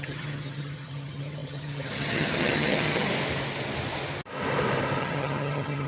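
Small waves washing onto a sandy, rocky shore, with wind on the microphone, swelling louder about two seconds in. A steady low hum runs underneath, and the sound drops out for an instant past the middle at an edit cut.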